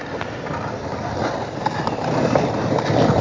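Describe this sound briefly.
Hand-cranked portable camping washing machine being wound.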